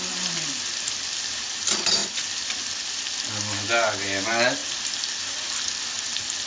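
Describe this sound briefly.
Onion and tomato masala sizzling steadily in hot oil in a kadhai as it is roasted.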